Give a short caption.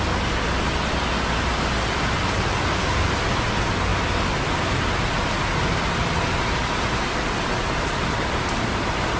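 Light rain dripping on concrete close by, over a steady hiss of busy traffic on wet roads far below. A low traffic rumble swells and fades as vehicles pass.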